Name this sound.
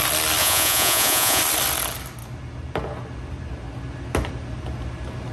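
electric ratchet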